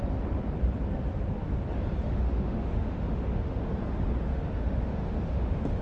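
Steady background noise of a large exhibition hall: an even low rumble and hiss, with no distinct events.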